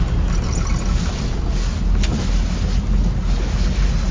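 Motor cruiser's inboard engine running underway, a steady low rumble, with one sharp click about two seconds in.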